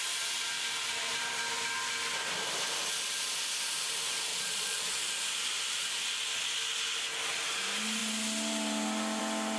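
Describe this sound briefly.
Wilmington & Western 0-6-0 steam locomotive No. 58.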